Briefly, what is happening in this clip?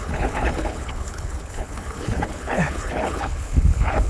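Mountain bike rolling down a dirt singletrack.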